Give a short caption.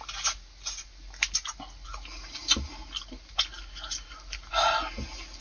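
Close-up eating sounds of boiled crawfish: wet sucking and lip smacks as the meat and juice are sucked from the shells, with scattered clicks and crackles of shells being handled.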